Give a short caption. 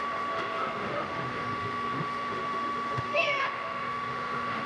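Steady machine hum with a constant high tone, typical of the inflation blowers of an air-supported sports dome, under scattered high-pitched shouts of children playing football.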